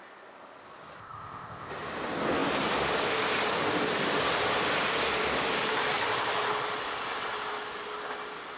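Electric multiple-unit passenger train passing close by on an electrified line: a rushing of wheels on rails that builds over about two seconds, stays loud for about four seconds with a steady hum under it, then fades as the train runs away.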